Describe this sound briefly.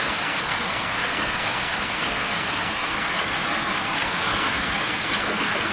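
Torrential downpour: heavy rain falling steadily as an even, unbroken hiss.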